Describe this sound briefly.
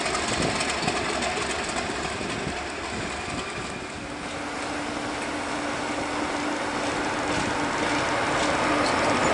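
British Rail Class 31 diesel locomotive running light with its engine running steadily.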